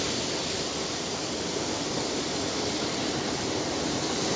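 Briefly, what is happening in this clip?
Ocean surf.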